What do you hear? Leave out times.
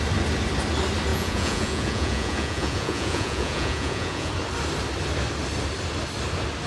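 Freight train of covered grain hopper cars rolling past, wheels clacking over the rail joints, the sound slowly fading as the last cars draw away.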